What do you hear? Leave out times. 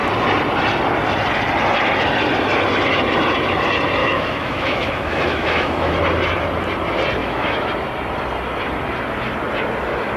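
Learjet business jet's twin rear-mounted turbofan engines on landing approach.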